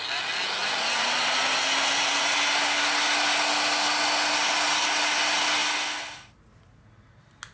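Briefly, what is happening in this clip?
Hot-air blower switched on: its fan motor spins up with a rising whine.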